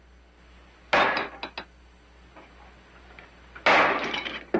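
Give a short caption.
Hammer driving a metal punch against iron handcuffs and chain on a wooden table, to knock the cuffs off.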